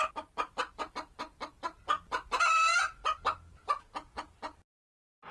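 Chickens clucking in a quick run of short clucks, about four or five a second, with one longer drawn-out call about two and a half seconds in. The clucking stops about four and a half seconds in.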